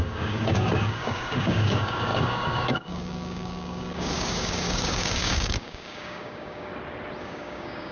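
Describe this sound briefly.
Video-cassette recorder mechanism handling a tape: a run of plastic and metal clicks and clunks with a short motor whine.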